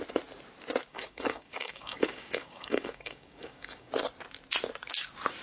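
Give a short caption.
Close-miked chewing of a mouthful of soft marbled sponge cake: faint, irregular wet mouth clicks and smacks.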